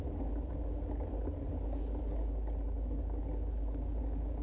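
Steady wind rumble buffeting a bike-mounted action camera's microphone while riding through the rain, with the tyres hissing over the wet path underneath.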